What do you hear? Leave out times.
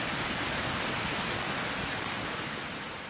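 Steady outdoor hiss, like a rushing stream or wind through the trees.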